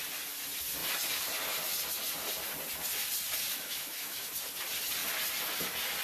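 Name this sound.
blow dryer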